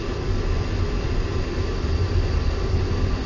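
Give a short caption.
Soyuz-FG rocket engines in first-stage powered flight: a steady, loud, unbroken rumble heavy in the deep lows, with a few thin steady tones running over it.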